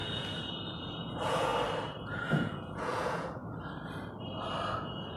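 A man breathing hard after a set of 50 dips: deep, noisy breaths about every second and a half, with a short thump about two seconds in.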